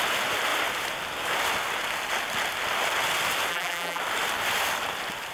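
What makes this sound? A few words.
tent fabric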